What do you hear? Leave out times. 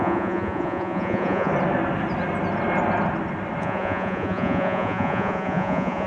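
Cessna 510 Citation Mustang's twin-turbofan jet engines as it lands and rolls out.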